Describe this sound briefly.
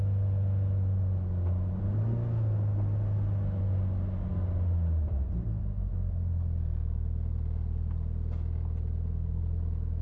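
A Polaris RZR Pro R's engine running steadily, its pitch climbing and dropping a few times with the throttle.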